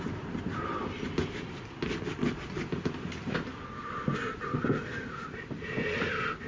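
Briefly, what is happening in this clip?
Paintbrush scrubbing and dabbing oil paint onto an MDF board in runs of quick, scratchy strokes, with short pauses between the runs.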